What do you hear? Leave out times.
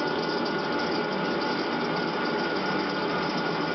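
Small CNC lathe turning a metal bar, spindle running and the cutter working under coolant: a steady machine whir with a few constant whining tones.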